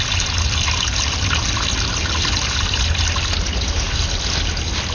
Galaxy S10e
Tiny 5 inch waterfall in SE PA
littleWaterfall1 = close 2 inches away
littleWaterfall2 = far 4 ft away
littleWaterfall3 = medium between those
Hopefully the sounds of my feet are inaudible or easily removed was kind of precarious footing.